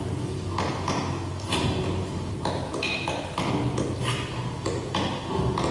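Performance sound score of irregular sharp pings and taps, about two or three a second, over a steady low hum.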